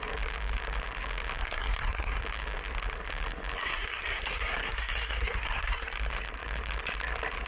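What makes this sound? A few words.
bicycle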